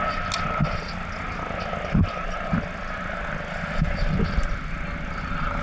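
Scattered dull knocks and bumps on a kayak, the loudest about one and a half seconds in, over a faint steady hum.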